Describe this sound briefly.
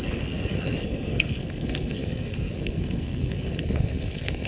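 Riding noise of a downhill mountain bike picked up by a helmet-mounted GoPro: wind buffeting the microphone and tyres rumbling over the dirt trail, rising and falling with speed.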